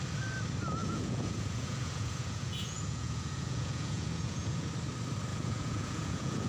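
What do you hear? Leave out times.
Motorcycle engines and street traffic running steadily while riding in slow city traffic.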